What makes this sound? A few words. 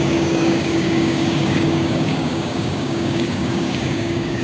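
street ambience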